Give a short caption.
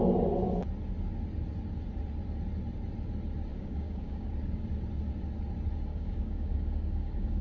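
Car engine and road rumble heard from inside the cabin while driving slowly: a steady low rumble.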